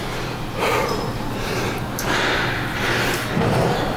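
A man breathing hard in a few soft, audible breaths, winded after a high-rep set of dumbbell curls that left his arms burning.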